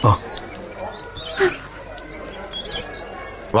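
Film dialogue: a voice finishes speaking just after the start, then a quiet pause with faint room tone and one brief soft noise about one and a half seconds in, and a man's voice begins again near the end.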